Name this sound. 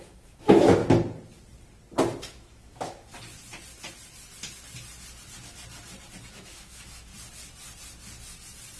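sponge scrubbing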